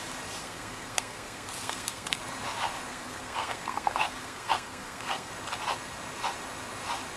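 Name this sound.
dog brushing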